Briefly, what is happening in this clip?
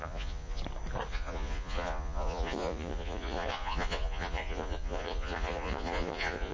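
Close-miked eating of spicy hot-pot food.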